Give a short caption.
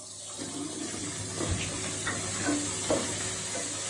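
Chopped onions sizzling in hot oil in a pan, stirred with a wooden spatula that knocks and scrapes against the pan every so often.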